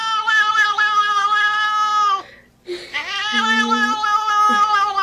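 A cat giving weird, long drawn-out meows: one call of about two and a half seconds, then after a short break a second long call that carries on to the end.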